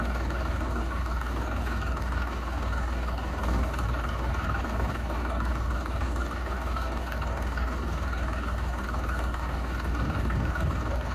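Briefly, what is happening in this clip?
Engine idling steadily with a deep low drone.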